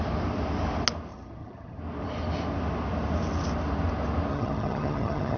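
Steady low rumble of wind and shipboard background noise. One sharp click comes a little over half a second in, and the rumble then dips for about a second before returning.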